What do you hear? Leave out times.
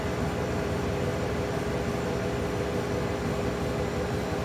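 CO2 laser engraver running while it marks an anodized aluminium dog tag: a steady machine hum with several constant tones.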